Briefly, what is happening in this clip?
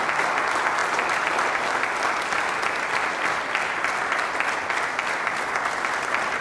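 Audience applauding.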